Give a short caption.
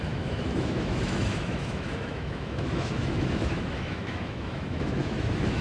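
A freight train of hopper cars rolling steadily past, with a continuous rumble and wheels clacking over the rail joints.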